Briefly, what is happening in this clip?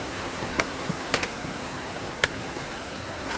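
Rushing water of a mountain stream cascading over rocks.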